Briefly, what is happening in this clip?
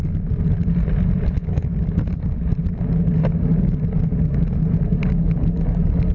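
Vintage motorcycle engine running at a steady cruising speed, heard from on board, with a constant rushing noise over it. The engine's pitch holds steady, with no revving or gear changes standing out.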